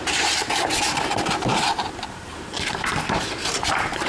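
Stiff paper pages of a hardcover art book being turned and handled: rustling with short taps and scrapes, going quieter for a moment a little after two seconds in.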